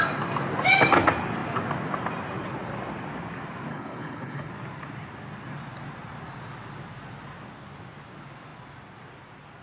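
Miniature railway passenger coaches rolling past on the track, with short wheel squeals in the first second or so; the running noise then fades steadily as the train moves away.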